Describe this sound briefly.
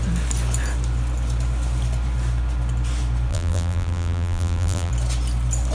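Two dogs playing on a wooden floor.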